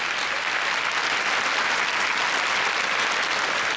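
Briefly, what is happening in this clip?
Large arena audience applauding.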